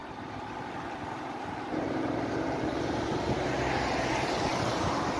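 Car driving on a rain-wet road: steady engine hum with the hiss of tyres on wet asphalt, getting louder about one and a half seconds in.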